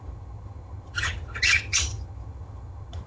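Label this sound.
budgie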